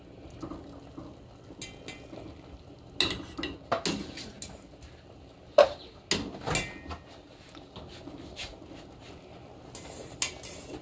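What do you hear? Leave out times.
Utensil clinking and knocking against a stainless steel pot as plantain pieces are turned in simmering syrup.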